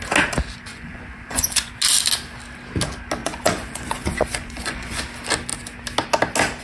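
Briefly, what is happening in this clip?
Irregular small clicks and taps of a screwdriver working the metal hinge screws of a laptop and of small parts being handled and set down, with a few louder clacks now and then.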